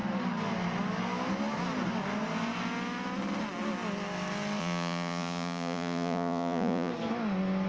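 Two modified VW Beetle drag cars accelerating hard from the start line. The engines rev up through the gears, with the pitch dropping at each shift about one and a half and three and a half seconds in and again near the end.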